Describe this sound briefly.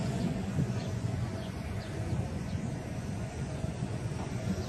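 Gusty wind rumbling on the microphone, with a faint steady whine from a small toy quadcopter's motors flying overhead.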